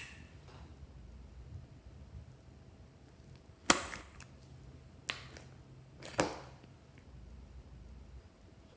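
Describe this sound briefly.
Glossy slime squeezed, pressed and pulled by hand, making sticky pops, clicks and wet squelches.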